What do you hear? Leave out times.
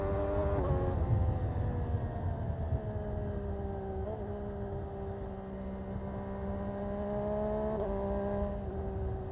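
MV Agusta Brutale 800RR's three-cylinder engine heard from on board.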